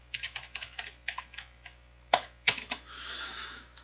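Typing on a computer keyboard: a run of light, irregular key clicks, with two louder key presses about two and a half seconds in, followed by a brief soft rushing noise near the end.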